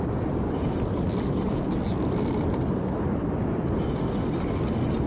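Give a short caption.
Spinning reel being cranked by hand, its gears giving a soft whir and faint ticking over a steady rush of wind and river water.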